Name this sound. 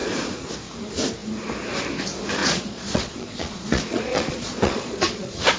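handling noise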